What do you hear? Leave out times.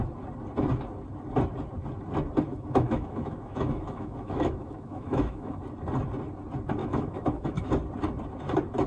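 Hoover Axi front-loading washing machine drum tumbling a small load in water.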